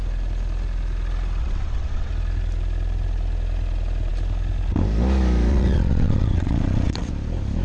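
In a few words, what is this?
motorcycle engine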